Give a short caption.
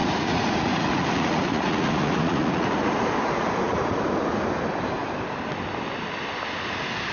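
Small waves breaking and washing up a pebble beach.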